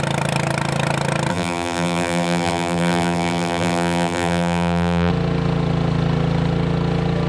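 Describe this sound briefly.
Engine of a small longtail 'ces' motorboat running steadily under way.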